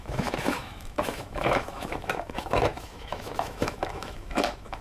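A small cardboard box being handled and opened by hand: scraping and rustling of cardboard, with a series of short knocks and clicks, the sharpest about three seconds in.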